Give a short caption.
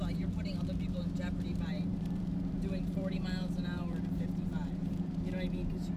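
Steady engine and road drone inside a Jeep's cabin at highway speed on a wet road, an even low hum with no change in pitch.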